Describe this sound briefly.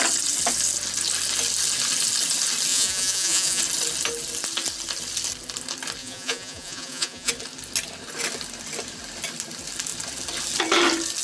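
A few light knocks over quiet.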